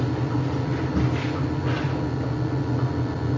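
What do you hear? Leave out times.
Steady hum of a Weil-McLain gas-fired hot water boiler running, with a few faint clicks scattered through.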